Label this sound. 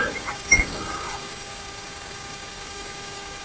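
harness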